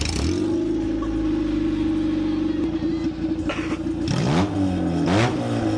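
A Honda Civic EG's four-cylinder engine starting and idling loudly with no exhaust fitted past the header. It is revved twice about two thirds of the way through, each rev a quick rise and fall in pitch, staying under about 3,000 rpm, then it settles back to idle.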